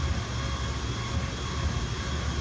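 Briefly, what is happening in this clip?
Fire engine's engine running steadily at close range, a low rumble with a thin steady whine above it.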